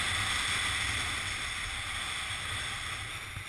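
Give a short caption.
Wind rushing over a helmet-mounted GoPro's microphone, with the scrape and hiss of edges carving packed snow while riding downhill.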